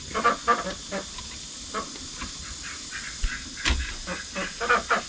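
Chickens clucking and squawking with many short, repeated calls, with a couple of sharp knocks a little past the middle.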